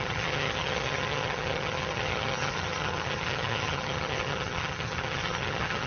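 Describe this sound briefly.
Small vintage crawler tractor's engine running steadily while it pulls a plough through the soil.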